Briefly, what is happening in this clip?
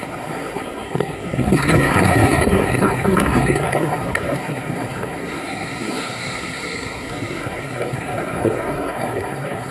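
Underwater sound of scuba breathing.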